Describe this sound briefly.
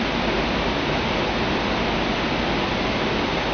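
Steady, even hiss of the recording's background noise, with no speech.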